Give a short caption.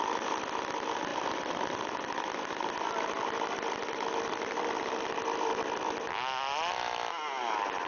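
Small engines of radio-controlled drag cars running steadily at a high pitch.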